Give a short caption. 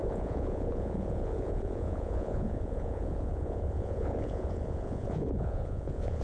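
Wind buffeting the microphone in a steady low rumble, mixed with sea water washing among the concrete tetrapod blocks of a breakwater.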